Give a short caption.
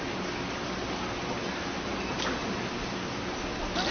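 Busy fish-market ambience: a steady hubbub of background voices and market noise, with a few sharp knocks of a knife on a plastic cutting board as fish are filleted, and water sloshing as fish are rinsed in a basin.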